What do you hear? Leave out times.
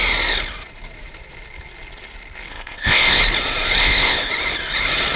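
HPI E-Firestorm Flux electric RC truck's brushless motor and drivetrain heard up close from a camera on the truck: a high whine rising and falling in bursts as the throttle is worked, with tyre and chassis noise.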